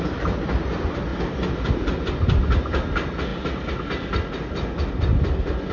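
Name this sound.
freight train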